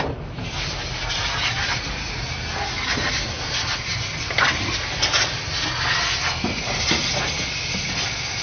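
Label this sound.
hiss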